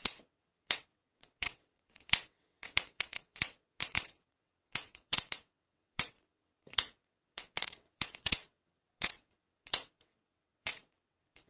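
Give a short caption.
Charcoal grill crackling under skewered chicken tikka pieces: irregular sharp pops, sometimes several in quick succession.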